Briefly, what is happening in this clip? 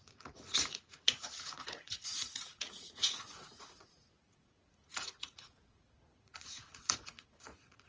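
Double-sided adhesive tape being torn and pressed onto the edges of a cardstock piece, with the rustle and rub of the paper being handled. It comes in irregular short spells with pauses between them.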